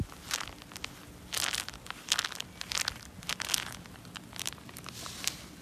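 Crunching and crackling of a thick layer of dead mayflies (fishflies) being stepped on, in irregular bursts about one every half second to second that stop about five and a half seconds in.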